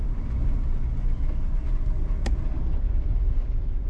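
Steady, heavy low vehicle rumble, with one short high squeak about two and a half seconds in.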